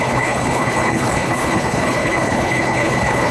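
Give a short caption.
Tissue paper rewinder machine running.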